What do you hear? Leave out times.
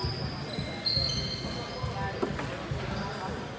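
A basketball bouncing on a hardwood gym floor, a series of single thuds, under the talk of players and spectators.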